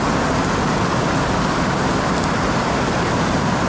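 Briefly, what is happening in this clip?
River rapids rushing, a steady loud wash of water noise that drowns out the small sounds of the lock being picked.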